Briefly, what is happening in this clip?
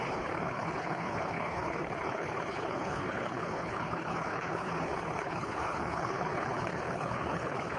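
English Electric Class 37 diesel locomotives, a pair, running under power at the head of a heavy container train.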